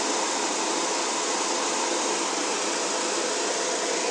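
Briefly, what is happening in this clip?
Steady, even background hiss with a faint hum, unchanging throughout; no distinct sounds from the dog or the toy stand out.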